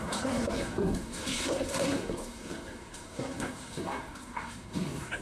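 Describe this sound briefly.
Glasses and dishes knocking on a table amid low voices.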